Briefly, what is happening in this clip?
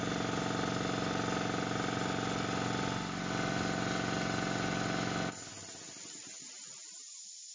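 Ingersoll Rand TS4N5 two-stage air compressor, a 5-horsepower electric motor driving its pump, running loud and steady.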